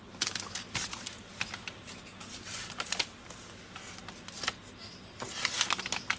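Spatula scraping and tapping against a rubber mixing bowl while scooping dental stone onto an impression, in scattered short scrapes and clicks that come thicker and louder near the end.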